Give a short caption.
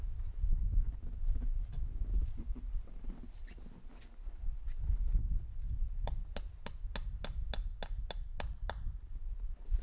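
Clatter, knocks and scraping of a 330 body-grip trap and wooden boards being handled at a wooden trap box, over a heavy, uneven low rumble.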